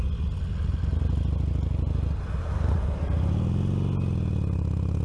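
Motorcycle engine pulling away: a low rumble at first, then the revs rise about three and a half seconds in, dip near five seconds and settle into a steady run. Heard through a microphone inside the rider's crash helmet.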